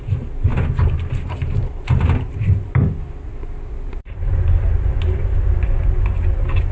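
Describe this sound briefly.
Stone pestle grinding and knocking a wet spice paste in a stone mortar, with irregular scrapes and knocks.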